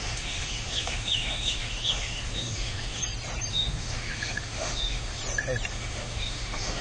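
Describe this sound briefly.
Small birds chirping again and again and domestic fowl clucking, over a steady low rumble.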